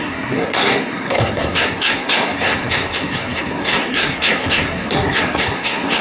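Knife rasping over a black pomfret's scaly skin on a plastic cutting board: a knock about half a second in, then quick scraping strokes, about three or four a second.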